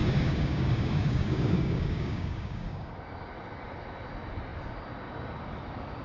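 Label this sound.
jet airliner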